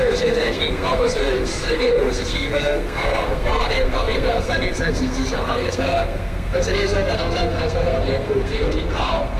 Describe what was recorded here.
Messages broadcast station, Station platform, Trains arrive, Binaural recordings, Zoom H4n+ Soundman OKM II